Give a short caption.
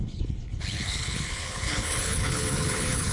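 Electric angle grinder cutting into a plastic car bumper, running with a steady high whine.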